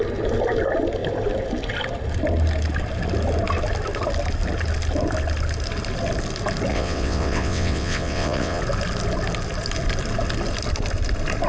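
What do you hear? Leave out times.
Water rushing and bubbling around an underwater camera while snorkelling, with many small scattered clicks and knocks.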